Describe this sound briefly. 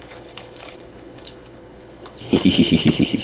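A hand squishing and mixing pieces of raw skate wing in a bowl to work in seasoning.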